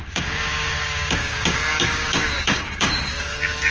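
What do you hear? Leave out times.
Claw hammer driving nails into a timber rail.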